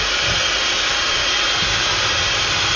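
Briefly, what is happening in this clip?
A few knocks from the bowls being handled.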